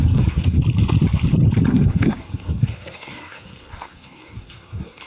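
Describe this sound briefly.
Water sloshing and splashing as people wade through a shallow, muddy fishpond hauling a seine net, with a low rumble of wind on the microphone.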